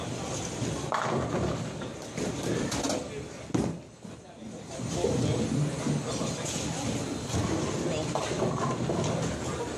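Bowling ball rolling down the lane and hitting the pins with a sharp crash about three and a half seconds in, over the steady chatter of a busy bowling alley.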